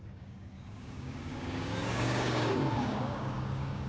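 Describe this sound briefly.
Pickup truck engines revving as trucks drive past one after another.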